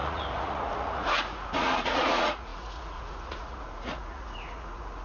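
A wooden moulding flask packed with rammed green sand scraping and sliding on a plywood board as it is shifted and lifted. There is a sharp knock about a second in and a louder half-second scrape just after, then a few light taps.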